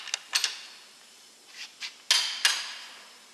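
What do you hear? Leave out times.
Click-type torque wrench ratcheting on cylinder-head bolts of a Scania 16-litre V8 engine.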